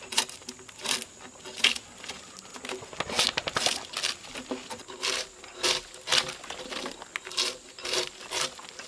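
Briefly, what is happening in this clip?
Drawknife debarking a log.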